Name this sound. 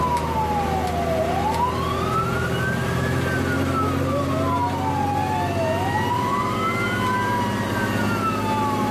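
fire engine siren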